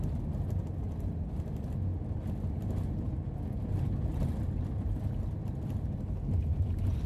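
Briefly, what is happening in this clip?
Steady low rumble of a moving road vehicle heard from inside its cabin: engine and road noise while driving along.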